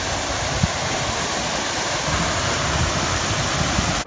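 Fountain jets splashing down into a pool: a steady hiss of falling water that cuts off suddenly about four seconds in.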